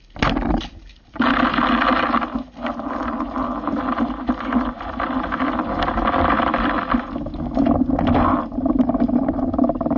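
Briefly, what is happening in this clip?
Underwater sound of a speargun shot.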